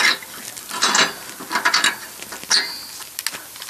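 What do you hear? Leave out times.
Hand socket ratchet clicking in short, irregular runs with pauses as a bolt under a zero-turn mower deck is turned.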